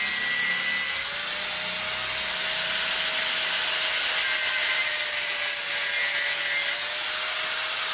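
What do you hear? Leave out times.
Angle grinder with a cut-off disc cutting through a chair's steel tube frame.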